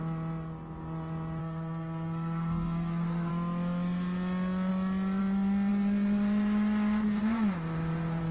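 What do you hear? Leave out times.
Race car engine heard from inside the car under hard acceleration.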